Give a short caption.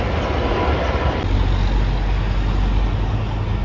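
Low rumble of a diesel freight train, pulled by an EMD GP38-2, moving away down the line, mixed with wind on the microphone.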